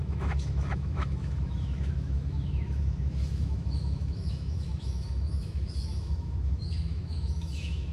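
A run of short, high-pitched squeaky calls in the second half, over a steady low rumble, with a few soft clicks near the start.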